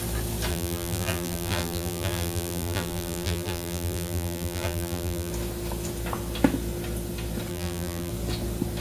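Light clicks, about two a second with a couple of louder ones later on, over a steady low hum.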